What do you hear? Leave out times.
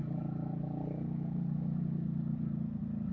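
Yamaha XSR155's single-cylinder four-stroke engine running under way.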